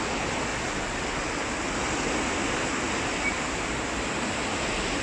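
Steady rush of the fast-flowing Kunhar River's water.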